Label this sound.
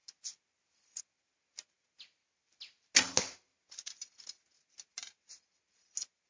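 recurve bow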